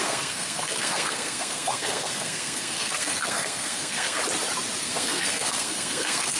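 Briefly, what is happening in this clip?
Small stream running.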